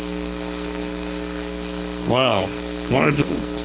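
Steady electrical mains hum, with a short word or two from a voice about two and three seconds in.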